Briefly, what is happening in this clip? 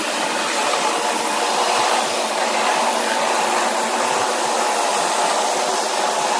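Cordless stick vacuum cleaner running steadily, its motor giving a constant loud rushing hiss as the brush head is drawn over a minipig's bristly coat.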